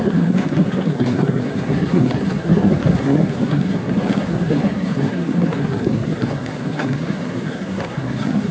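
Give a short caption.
Wind buffeting the microphone and water slapping against the hull of a small aluminum fishing boat: a steady rushing sound that gradually eases.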